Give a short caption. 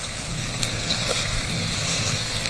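Small waves lapping at the edge of a loch, a steady wash of water with a few brief ticks.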